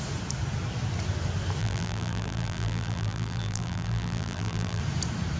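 Steady low rumbling background noise with a constant hiss, broken by a few faint, short high ticks.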